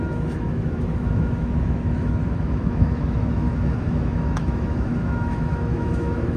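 Steady low rumble with a constant machinery hum on a cruise ship's open deck, and one faint tap about four and a half seconds in.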